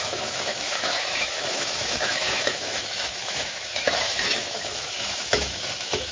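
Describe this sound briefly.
Soaked raw chickpeas and onions sizzling in hot oil in a pressure cooker while a metal ladle stirs them, scraping and knocking against the pot.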